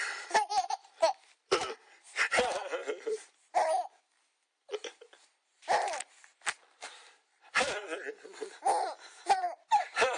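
A baby laughing in repeated bursts, with brief pauses between them.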